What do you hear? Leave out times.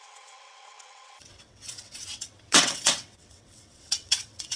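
Thin tin cans and a sheet-metal cylinder clanking and knocking as they are handled on a steel workbench.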